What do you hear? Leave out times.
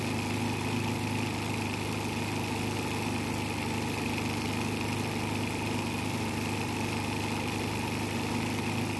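Zigzag embroidery sewing machine running steadily at speed as it stitches.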